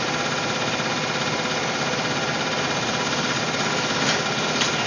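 A vehicle engine idling steadily, with two faint knocks near the end.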